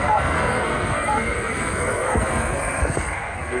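Accessible pedestrian signal push-button unit sounding its locator tone: a short beep about once a second, four times, over traffic noise. The unit's recorded voice begins a street-name message at the very end.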